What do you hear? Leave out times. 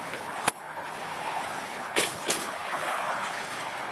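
Outdoor road-traffic noise.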